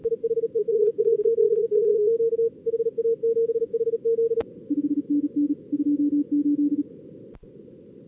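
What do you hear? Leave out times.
Fast Morse code (CW) from SkookumLogger's contest practice simulator: callsigns and exchanges keyed as on-off tones at a lower and a higher pitch that take turns, over a steady hiss of simulated band noise heard through a narrow receive filter.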